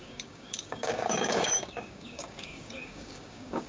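Glass medicine vials and their packaging clinking and rattling as they are handled, with scattered light clicks. The loudest clatter, with a high glassy ring, comes about a second in and lasts under a second.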